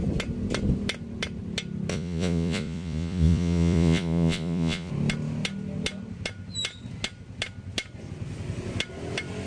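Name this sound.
hammer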